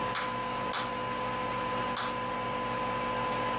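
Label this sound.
electric spark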